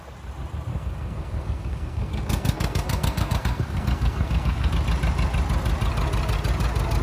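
Vintage John Deere two-cylinder tractor engine popping at an even, rhythmic beat as it pulls a loaded passenger wagon past. The sound grows louder as the tractor approaches, then holds close and loud from about two seconds in.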